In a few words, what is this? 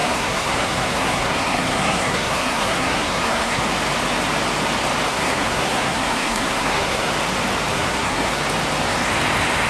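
rain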